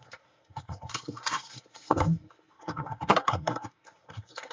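Cardboard trading-card hobby box being handled on a wooden desk and opened: a run of irregular taps, knocks and cardboard scrapes.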